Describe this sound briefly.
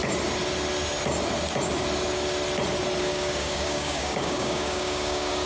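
Irregular metal clicks and knocks as the steel parts of a handle hole punch die are fitted together and worked with a hex key, over a steady hum.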